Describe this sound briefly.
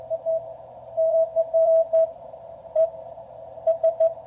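Morse code (CW) signal received on a QRP Labs QCX transceiver: a single steady tone keyed in dots and dashes, over faint receiver hiss narrowed by the CW filter. It is another station's reply coming in, strong for about 4 watts.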